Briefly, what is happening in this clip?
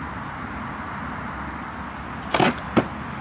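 A steady rushing noise throughout.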